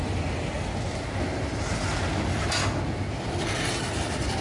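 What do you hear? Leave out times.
Freight train of covered grain hopper wagons rolling past at close range: a steady rumble of steel wheels on the rails with clickety-clack over the rail joints.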